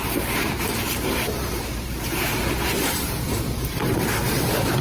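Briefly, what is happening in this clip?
Rustling of a down puffer jacket and wool scarf being put on and adjusted close to the microphone.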